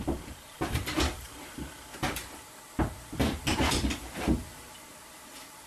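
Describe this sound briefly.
Scattered knocks and clunks of gear being handled on a wooden shooting bench.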